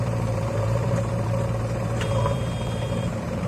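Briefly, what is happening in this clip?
Tractor diesel engine running at a steady speed, a continuous low drone that holds its pitch throughout.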